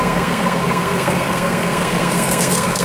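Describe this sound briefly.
Fingers pulling steamed squirrel meat off the bones by hand: faint wet squishing with scattered small clicks and ticks, over a steady low hum.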